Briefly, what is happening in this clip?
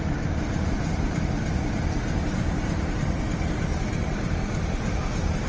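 GWR Manor class steam locomotives at a station platform: a loud steady hiss of steam over a low rumble.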